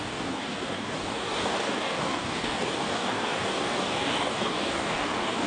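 Small rocky stream rushing over a little cascade into a pool: a steady rush of water, a little louder from about a second in.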